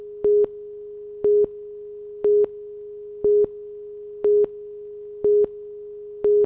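Television broadcast countdown slate tone: a steady mid-pitched tone with a louder beep of the same pitch once a second, marking each number of the countdown, nine beeps in all before it cuts off.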